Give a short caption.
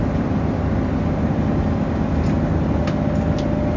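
Volvo Citybus double-decker heard from inside the passenger saloon while under way.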